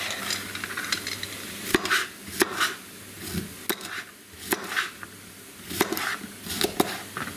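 Kitchen knife chopping zucchini on a plastic cutting board: a string of irregular knocks as the blade goes through the strips onto the board.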